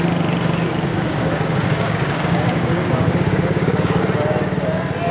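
Street traffic: small motor engines running close by, one swelling louder for about a second partway through, with voices in the background.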